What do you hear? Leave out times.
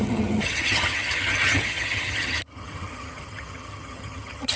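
A run of short kitchen sounds joined by abrupt cuts. It ends with chicken pieces frying in oil in a pan, a steady sizzle over a low hum.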